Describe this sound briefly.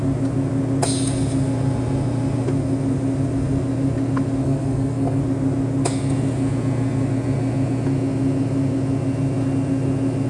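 A steady machine hum, unchanging throughout, with a few short sharp clicks or taps.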